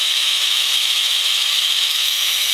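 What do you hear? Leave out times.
Angle grinder with a 2.5 mm disc grinding the steel edge of an axe held in a vise: a steady, loud hissing rasp of abrasive on metal over the motor's whine.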